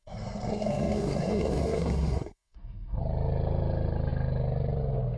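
Two long, loud roars from a large animal, each lasting a little over two seconds, separated by a brief dead-silent gap.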